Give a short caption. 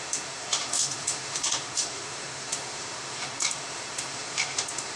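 Torque wrench tightening valve body bolts to 80 inch-pounds: scattered sharp metal clicks at irregular intervals, sometimes in quick pairs, over a steady low hum.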